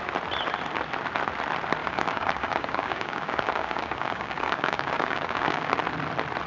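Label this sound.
rain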